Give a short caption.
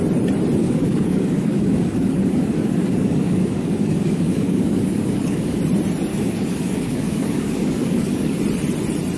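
Bubble washing machine running: air bubbling up through the water tank, with a steady rushing, churning noise.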